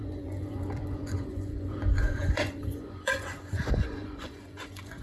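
Metal cutlery clinking against a dish as a baked carrot cake is cut: a quiet start, then two sharp clinks a little after two and a half and about three seconds in, followed by a soft low thud.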